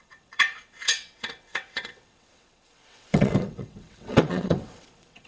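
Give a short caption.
Irregular clinks, taps and knocks of small metal parts and tools being handled on a workbench while a cotter pin is fitted to a tractor oil pump.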